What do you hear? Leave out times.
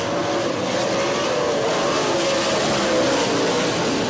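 Winged sprint car engines running hard on a dirt oval, their pitch rising and falling again and again as the cars lap.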